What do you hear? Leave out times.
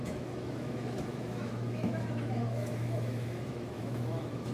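Steady low hum of a Garaventa gondola station's drive machinery, with a few faint clicks, under the indistinct voices of people around.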